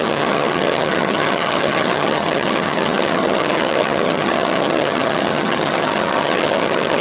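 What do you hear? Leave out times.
Helicopter hovering low overhead with an underslung load: loud, steady rotor and engine noise that does not let up.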